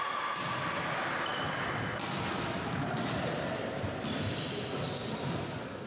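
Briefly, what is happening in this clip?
A volleyball rally in a gym.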